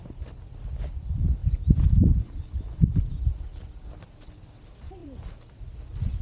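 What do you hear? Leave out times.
Footsteps crunching along a dirt hillside path.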